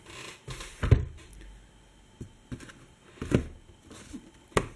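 Cardboard boxes being handled and set down on a wooden table: several separate knocks and thumps, the loudest about a second in and a sharp click near the end, with faint rubbing of cardboard between.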